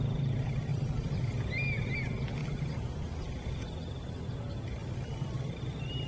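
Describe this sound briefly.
Outdoor ambience at a reservoir's edge.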